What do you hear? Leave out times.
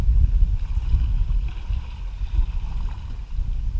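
Wind buffeting the microphone: a low rumbling noise that swells and fades in gusts.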